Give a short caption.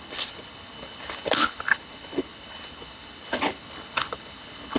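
Small plastic slime container being handled and opened.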